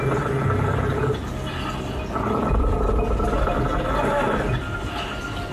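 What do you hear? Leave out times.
Shiba Inu growling and snarling, low and guttural, in three long bouts. It is an aggressive warning from a dog that will not submit and is threatening to attack.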